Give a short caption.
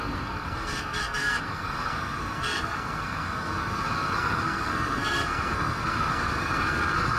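Royal Enfield Bullet 350's single-cylinder engine running steadily while riding through traffic.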